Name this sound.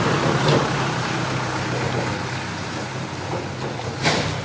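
engine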